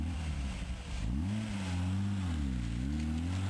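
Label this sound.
car engine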